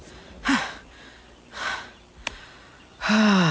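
A person's breathy gasps and sighs: a short gasp about half a second in, a breathy exhale a second later, a small click, then a longer sigh that falls in pitch near the end.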